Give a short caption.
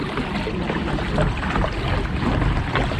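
Wind buffeting the microphone over water washing and splashing along a pedal kayak's hull while it is pedaled, a steady noise with faint scattered ticks.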